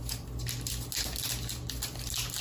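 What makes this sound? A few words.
card pack wrapper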